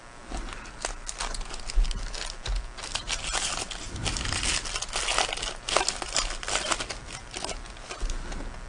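The crinkly wrapper of a 2022 Bowman Jumbo baseball card pack being torn open and crumpled by hand: a long run of crackles and rips.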